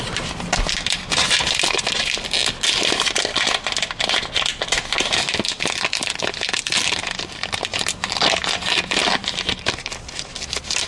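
Foil wrapper of a Pokémon trading card booster pack crinkling and tearing as it is handled and opened, a dense run of irregular crackles with brief lulls.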